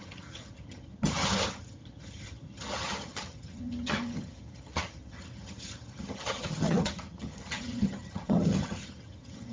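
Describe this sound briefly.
A cardboard shipping box and its foam packing being handled: scattered knocks, scrapes and rustles.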